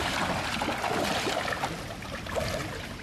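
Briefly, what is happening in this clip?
Shallow pond water splashing and sloshing as a seine net is hauled in, with fish trapped in the net churning the surface.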